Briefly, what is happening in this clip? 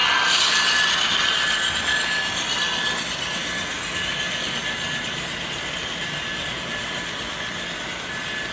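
HO scale model train running past at close range.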